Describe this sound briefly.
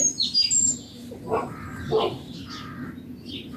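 Songbird singing.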